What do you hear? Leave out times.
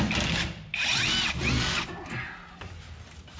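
Cordless drill running in several short bursts while the air cleaner is being unbolted from the truck engine, with knocks and clanks of metal parts in between.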